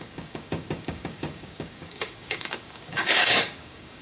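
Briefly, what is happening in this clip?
Metal hand tools and engine parts clattering and clinking against a steel workbench, in several separate bursts of rattling with small clicks and quiet stretches between.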